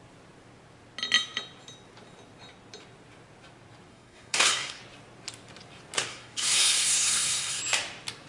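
A ringing metal clink about a second in, then a power driver running in the pump's valve-plate retaining bolts: a few short bursts, then a run of about a second and a half with a wavering whine.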